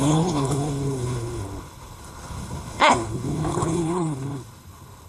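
Dog growling in two long, wavering calls. A sudden sharp sound at the start of the second call, about three seconds in, is the loudest moment.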